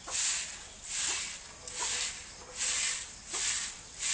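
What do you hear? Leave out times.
Stiff bundle broom of thin stalks sweeping a bare earth yard.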